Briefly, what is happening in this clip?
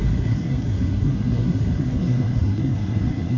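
Cabin noise of a high-wing Cessna in level flight: a steady, low engine and airflow drone with a faint steady high tone over it.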